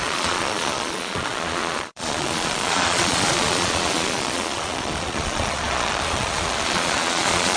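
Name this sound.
ocean waves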